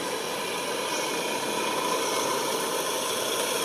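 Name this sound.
vehicle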